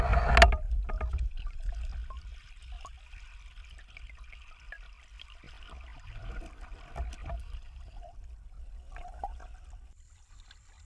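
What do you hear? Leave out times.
Muffled underwater sound of spearfishing with a speargun.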